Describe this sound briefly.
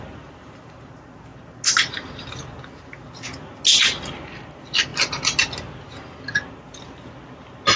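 Ring-pull sardine tin being opened by hand: a series of sharp metallic clicks and scrapes as the tab is lifted and the thin lid is peeled back.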